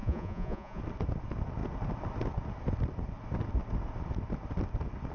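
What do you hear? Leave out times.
MINI JCW Countryman's turbocharged four-cylinder exhaust under way, mostly buried in wind and road rush.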